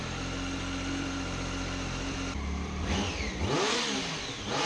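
2007 Triumph Daytona 675's three-cylinder engine, just started after its oil change, idling steadily, then revved twice by the throttle about two and a half seconds in, the pitch rising and falling each time, with a third rev starting at the end.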